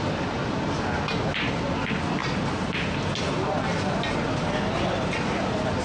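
Snooker shot being played: the cue tip strikes the cue ball and the balls click against each other. There is a quick series of sharp clicks between about one and three and a half seconds in, then a couple of fainter ones, over a low murmur of voices.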